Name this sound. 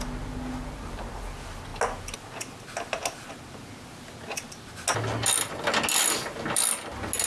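ratchet wrench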